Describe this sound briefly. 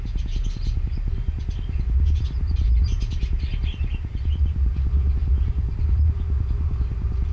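Canaries giving short chirping calls scattered throughout.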